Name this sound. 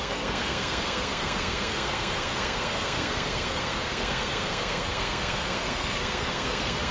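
waterfall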